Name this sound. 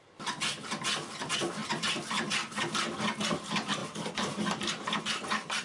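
hand saw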